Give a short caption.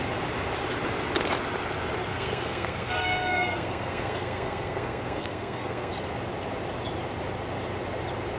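Passenger train rolling away over the rails, its wheels clicking over the rail joints.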